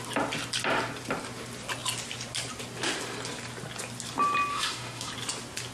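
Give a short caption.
Eating sounds of fried chicken wings being bitten, chewed and pulled from the bone, with gloved hands handling the pieces: scattered short crunches, clicks and mouth smacks.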